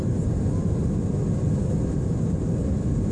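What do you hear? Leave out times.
Cabin noise of an Airbus A319 on its take-off roll: the twin turbofan engines at take-off power, with a loud, steady low rumble.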